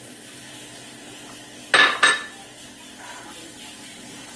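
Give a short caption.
Metal fork clinking and tapping against a glass bowl while mixing potato salad. The clinks are scattered.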